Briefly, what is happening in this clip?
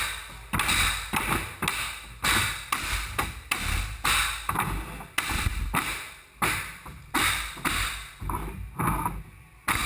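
Mallets striking pneumatic flooring nailers, driving fasteners through unfinished hardwood floorboards.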